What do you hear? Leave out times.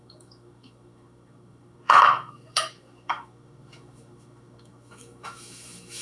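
Tableware knocking and clinking at the counter.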